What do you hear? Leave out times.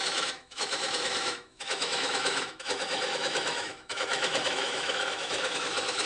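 A machine running with a fast, repetitive mechanical chatter, cut into pieces.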